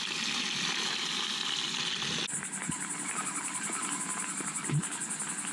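Potatoes frying in bacon fat in a pan on a camping gas stove, a steady sizzle. About two and a half seconds in it cuts off suddenly and gives way to insects chirping in a high, fast, steady pulse.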